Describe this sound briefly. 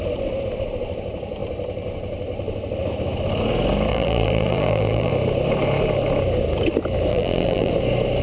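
Suzuki V-Strom 650's V-twin engine running under way.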